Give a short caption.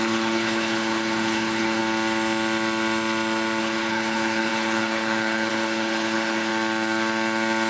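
Gas-engine hybrid pentacopter hovering: a steady engine and propeller hum with a constant pitch.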